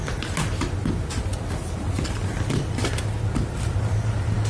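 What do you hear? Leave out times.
Hard plastic toy kitchen parts clicking and knocking against each other as a panel is handled and pushed into place. Scattered sharp clicks.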